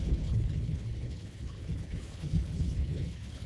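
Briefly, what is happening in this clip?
Rolling thunder over steady rain.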